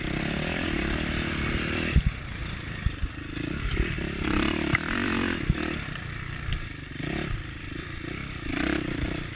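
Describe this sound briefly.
Motocross bike engine revving up and down repeatedly as the throttle is opened and shut around a dirt track.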